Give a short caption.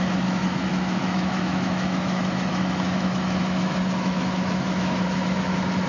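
Kubota DC-108X rice combine harvester running steadily as it cuts. Its diesel engine holds one constant pitch throughout, a steady hum with no rise or fall.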